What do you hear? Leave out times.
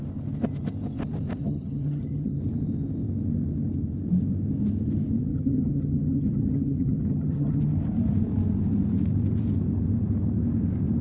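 Train running noise heard inside the driver's cab: a steady low rumble that grows slightly louder.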